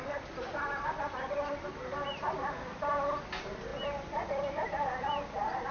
Nullatanni, Munnar, Kerala, India - dawn Munnar - over the valley
dawn Munnar - over the valley part one